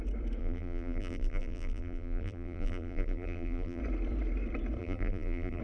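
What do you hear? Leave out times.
Wind rushing over the microphone of a camera riding along on a moving bicycle, together with the bike's road noise. The sound is steady and loud, with scattered clicks and knocks.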